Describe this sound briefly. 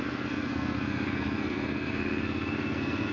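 Triumph Scrambler 1200 XC's parallel-twin engine under way: it rises in revs several times with short dips between.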